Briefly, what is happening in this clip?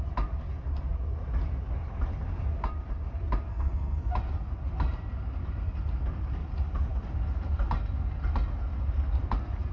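Heritage railway passenger coaches rolling past, their wheels clicking sharply and irregularly over rail joints and pointwork above a steady low rumble.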